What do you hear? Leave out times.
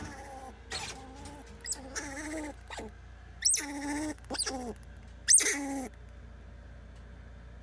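Pet squirrel screaming at its owner in a string of about four harsh, pitched calls, which the owner puts down to her wet hair.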